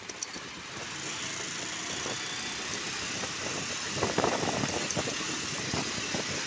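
Motorbike riding along a road behind a bus: faint, steady engine and road noise, a little louder from about four seconds in.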